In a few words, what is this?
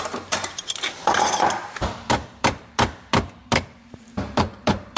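drill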